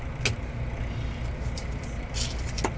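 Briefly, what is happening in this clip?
Trading cards being handled by hand: scattered light clicks and flicks of card stock at irregular moments over a steady low hum.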